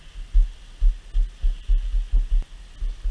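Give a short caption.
Wind buffeting an action camera's microphone while it moves downhill on skis.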